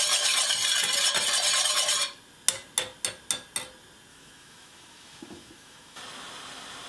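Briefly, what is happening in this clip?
A utensil stirring liquid in a hammered aluminium saucepan, scraping against the metal in two long spells, with scattered clinks.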